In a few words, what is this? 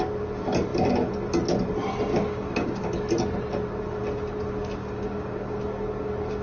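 pliers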